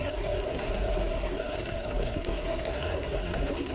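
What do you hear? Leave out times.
Bicycle rolling along a sandy gravel path, recorded on a GoPro action camera: a steady rumble of tyres, wind and frame vibration with some rattle and a constant faint hum.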